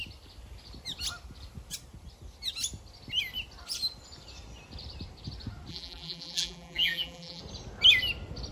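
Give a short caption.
Gray catbird singing.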